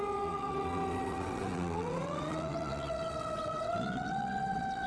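Fire engine siren wailing: a single loud tone slides slowly down, then rises about two seconds in and holds high.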